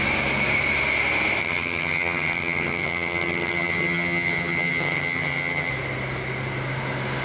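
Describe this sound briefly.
Metal wrench and bolts clinking and clicking against a Honda GX160 engine as it is taken apart.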